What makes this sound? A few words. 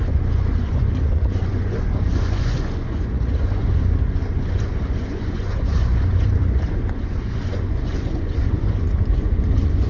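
wind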